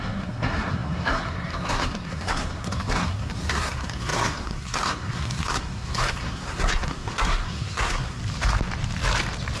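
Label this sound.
footsteps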